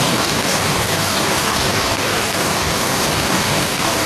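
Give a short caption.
Steady light rain pattering, with many small sharp drop ticks scattered throughout.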